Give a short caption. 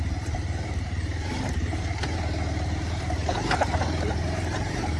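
Motorcycle running at riding speed over a rough, rutted dirt track.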